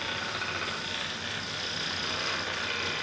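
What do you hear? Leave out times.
Percussive massage gun running, its head hammering rapidly against the leg around the knee. The motor's steady buzz swells and fades a little as the gun is pressed in and moved.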